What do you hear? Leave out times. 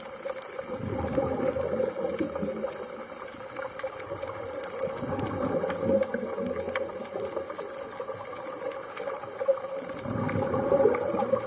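Scuba regulator breathing heard underwater: a short hiss on each inhale.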